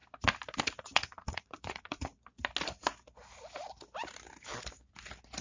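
Book page flipped rapidly back and forth by hand, a quick run of papery flaps and crinkles. The flaps turn into a softer, continuous rustle about halfway through.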